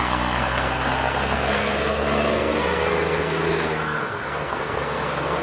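Diesel semi truck pulling a dump trailer drives past, its engine running with a steady low drone.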